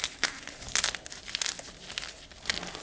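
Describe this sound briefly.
A fresh block of gym chalk snapped and crushed between the fingers.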